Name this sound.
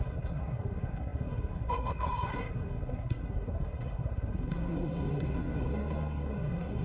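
car horn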